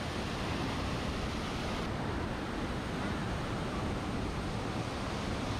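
Steady rush of a tall waterfall plunging into its pool, an even roar of falling water.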